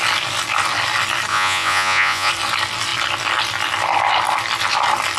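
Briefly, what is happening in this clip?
Ghevar batter sizzling in a pot of hot oil.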